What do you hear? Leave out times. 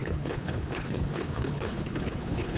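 Close-miked chewing of chalk.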